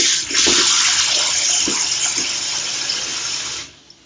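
Kitchen tap running cold water into the sink, with a brief dip about half a second in, then shut off abruptly near the end.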